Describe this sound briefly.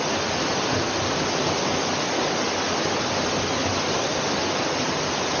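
Waterfall pouring into its plunge pool: a steady, unbroken rush of falling water.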